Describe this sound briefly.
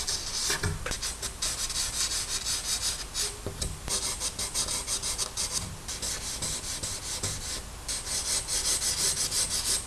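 Charcoal stick scratching and rubbing across medium-surface drawing paper in uneven back-and-forth strokes, some harder and louder than others.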